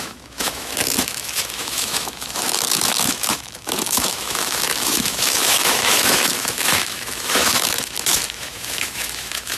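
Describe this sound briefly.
Plastic bubble wrap being cut and bunched up by hand.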